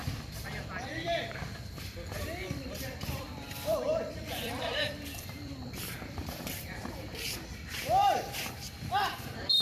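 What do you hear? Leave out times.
Footballers shouting to one another across the pitch, mixed with the sharp thuds of the ball being kicked.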